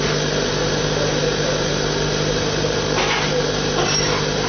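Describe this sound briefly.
Steady tape hiss and low electrical hum from a television speaker while a videotape plays a silent title card, with a few faint clicks scattered through.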